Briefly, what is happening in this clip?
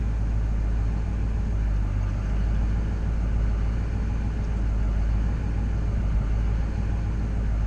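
SUV engine idling steadily, heard from inside the cab as a low, even rumble.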